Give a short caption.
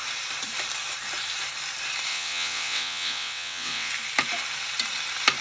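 Ground beef and diced vegetables sizzling steadily in a frying pan while being stirred, with scattered sharp clicks and scrapes of a spatula and chopsticks against the pan.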